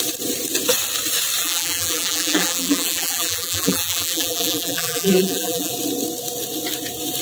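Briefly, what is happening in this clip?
Ridge gourd peel, shallots and lentils sizzling in a pan while a perforated metal ladle stirs them, knocking and scraping against the pan now and then.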